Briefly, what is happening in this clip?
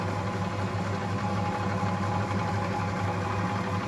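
Progress ball-bearing pillar drill running with no load: its electric motor and V-belt pulleys give a steady mechanical hum.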